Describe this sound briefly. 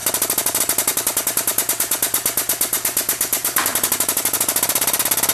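Hydraulic pump driving a Vevor CH-70 hole punch, running with a rapid, even pulsing as the punch is pressed through quarter-inch steel plate.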